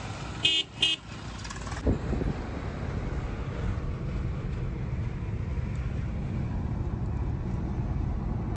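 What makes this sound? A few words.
car horn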